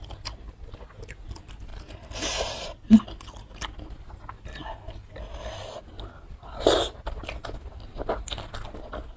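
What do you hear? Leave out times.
Close-miked eating of Samyang instant noodles in broth: wet chewing and mouth clicks, with several longer slurps as forkfuls of noodles are drawn in.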